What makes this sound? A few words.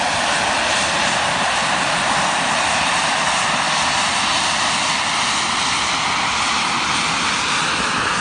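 jet engine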